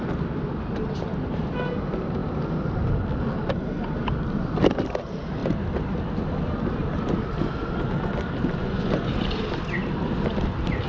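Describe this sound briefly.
City street traffic noise: a steady rumble of passing cars, with scattered sharp clicks.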